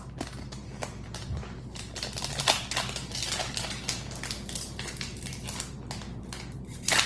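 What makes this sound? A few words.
booster pack wrapper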